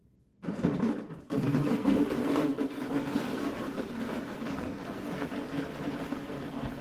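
Liquid pouring from a five-gallon plastic bucket into containers in a kitchen sink: a steady splashing pour that starts about a second in, breaks off for a moment, then runs on.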